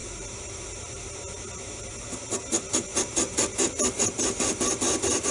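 Manual metal lathe running with a steady hum as the tool is fed into a bar. About two seconds in, the tool starts cutting with a rhythmic scraping pulse about five times a second, growing louder as the cut builds.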